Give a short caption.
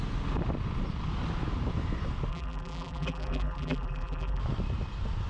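Motorcycle riding through town traffic: wind rumbling on the microphone over the bike's engine and the sound of passing vehicles, steady throughout.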